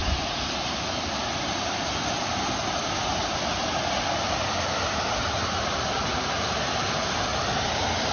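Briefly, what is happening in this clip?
Waterfall pouring over a layered rock ledge into a pool: a steady, even rush of falling water.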